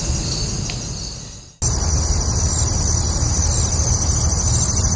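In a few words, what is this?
insects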